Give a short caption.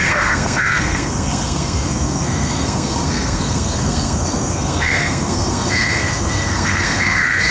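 Harsh bird calls over a steady background hiss.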